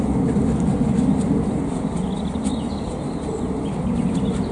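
Garden ambience: a steady low rumble with a few faint bird chirps about three seconds in, and light scattered clicks and rustles of gloved hands working at a vegetable bed.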